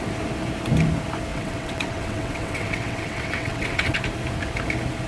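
Opened 2.5-inch laptop hard drive running with its cover off: a faint steady whine from the spinning platter and spindle motor, with scattered light clicks from the read/write head arm seeking, a quick run of them about three and a half seconds in.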